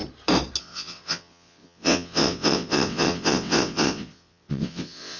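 Hammer blows knocking at the stuck piston cylinder inside the metal gear housing of a Dewalt D25831 rotary hammer drill. There is a quick run of sharp knocks, a short pause, then about ten steady blows at four to five a second and two more near the end. The cylinder has not come free.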